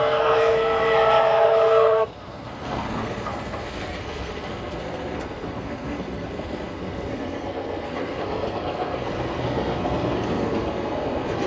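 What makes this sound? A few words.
steam train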